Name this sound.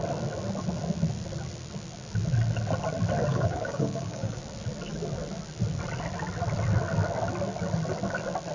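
scuba regulator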